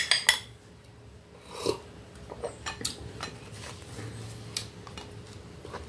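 A spoon clicking sharply against a plastic mug four or five times in quick succession, then softer, scattered taps of tableware.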